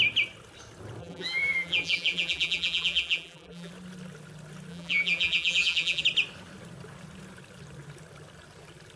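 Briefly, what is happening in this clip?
A kapas tembak bulbul singing in repeated phrases of rapid chattering notes.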